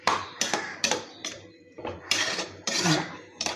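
A ladle stirring a thick mix of chopped banana flower and cooked lentils in a metal pot, knocking and scraping against the pot about twice a second.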